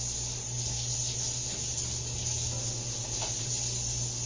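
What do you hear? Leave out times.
Water running steadily from a kitchen tap into the sink as dishes are washed, over the steady low hum of a microwave oven running.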